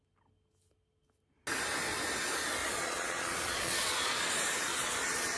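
Dyson Supersonic hair dryer switched on about one and a half seconds in, then blowing with a steady, even rush of air.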